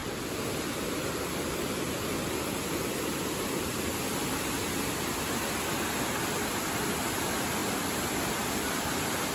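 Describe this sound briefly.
Fast white water of the Snoqualmie River rushing over rapids in a steady, even hiss that never changes.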